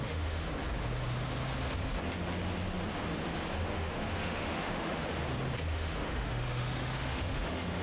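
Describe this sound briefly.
Sea rushing past a fast-sailing maxi trimaran in rough water, with wind buffeting the microphone.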